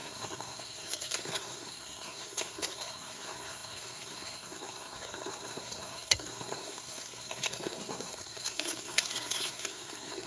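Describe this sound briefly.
Chunks of meat stir-fried in a hot wok, sizzling loudly while chopsticks knock and scrape against the pan.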